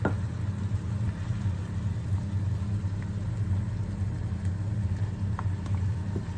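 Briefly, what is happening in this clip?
Minced meat and chopped vegetables sizzling in a small pot while a wooden spatula stirs and scrapes through them.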